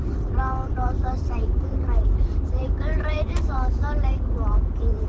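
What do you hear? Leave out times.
Steady low rumble of a car driving, heard from inside the cabin, under voices talking on and off.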